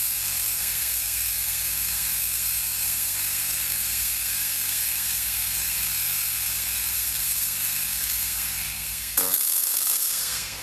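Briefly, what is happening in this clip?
Pulsed MIG welding arc from a Miller 255 running in long steady stretches: an even hiss over a low steady hum.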